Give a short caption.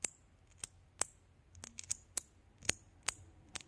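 Long natural fingernails clicking and tapping against one another.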